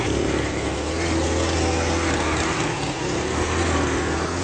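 Small motorcycle engine running steadily as the bike pulls away along a muddy track.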